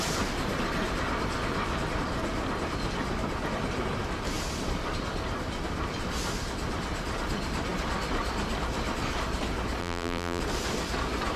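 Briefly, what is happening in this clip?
Steam train of the Setesdalsbanen, hauled by steam locomotive Lok 6, running steadily, with occasional clicks from the rails.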